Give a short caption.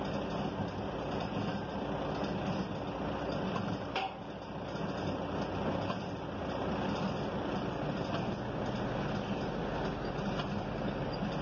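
A truck engine idling steadily, with the semi-trailer's hand-cranked landing gear being wound down and a couple of sharp metallic clicks from the crank and gear.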